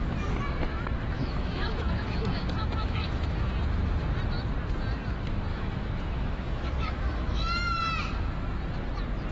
Gongxue N. Rd., South Dist., Taichung City - Child
Child, Small park, Traffic sound, sound of the birds